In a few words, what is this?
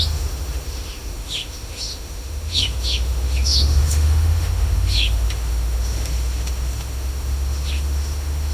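songbird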